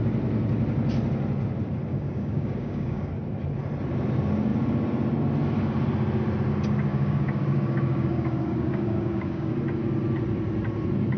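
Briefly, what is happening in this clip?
Road and engine noise heard from inside a moving car: a steady low rumble.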